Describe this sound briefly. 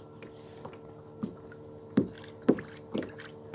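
Insects drone steadily in the mangroves, a constant high whine.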